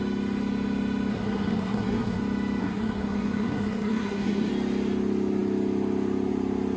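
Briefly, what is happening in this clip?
Doosan Mynx 750 vertical machining center running.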